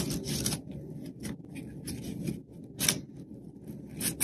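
Paper towel strip rustling and crinkling in irregular bursts as it is scrunched and wrapped around a paper flower stem, with sharper crackles about three seconds in and near the end.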